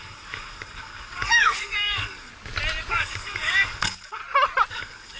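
High, excited voices of people and children shouting in play on a snowfield, with one sharp knock a little after three and a half seconds in. A low wind rumble on the microphone runs underneath.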